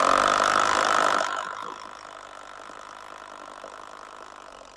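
Cordless drill boring a hole into a wooden board, its motor whining steadily. The whine is loudest for the first second and a half, then drops and carries on more quietly.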